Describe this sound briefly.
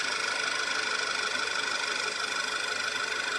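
Skoda Superb's four-cylinder petrol engine idling steadily, heard up close in the open engine bay with an air pipe disconnected.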